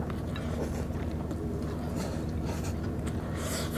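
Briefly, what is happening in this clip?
Close-miked eating sounds: soft chewing, lip smacks and small wet clicks as people eat banana blossom salad, rice and fried milkfish by hand, over a steady low hum.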